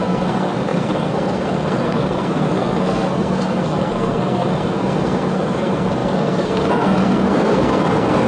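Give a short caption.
Articulated Scania CN94UA OmniCity city bus heard from inside while under way: the diesel engine drones steadily.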